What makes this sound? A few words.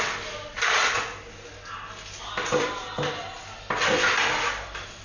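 trowel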